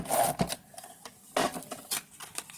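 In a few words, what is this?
tape runner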